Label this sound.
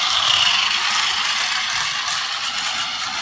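toy car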